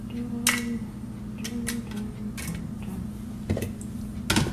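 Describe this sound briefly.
A few light clicks as spiders are dropped into an empty blender jar.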